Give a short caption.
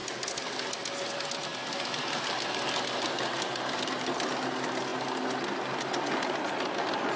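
G-scale model train running on garden track: the locomotive's electric motor and gearing whir steadily while the wheels click rapidly over the rail joints.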